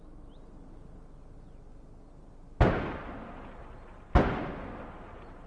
Otterburn Artillery Range - mortar fire at Ridleeshope
Mortar fire, recorded on the ridge above Ridleeshope range, along the Cottonshope road, between the former roman camps on Thirl Moor